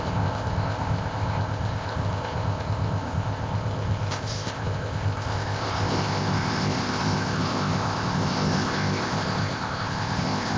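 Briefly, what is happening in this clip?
1992 TMC RTS transit bus engine heard from on board: a steady low throbbing idle.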